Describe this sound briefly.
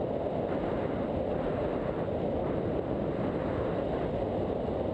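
Steady, loud wind rush buffeting an action camera's microphone in free flight under a tandem paraglider.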